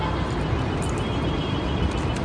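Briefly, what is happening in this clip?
Steady outdoor background noise with light high clicks.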